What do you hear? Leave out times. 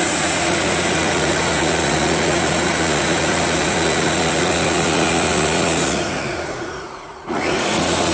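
Ninja Professional Plus blender motor running at full speed on its Auto-IQ smoothie program, churning a thick cream and condensed-milk mixture.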